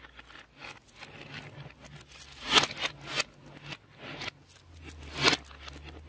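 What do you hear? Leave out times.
Small neodymium magnet balls clicking and scraping as strands of them are pulled from a heap and snapped along the edge of a flat hexagon of balls on a wooden table. The clicking is irregular, with a few louder snaps.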